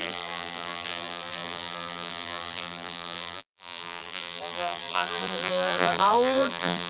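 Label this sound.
voices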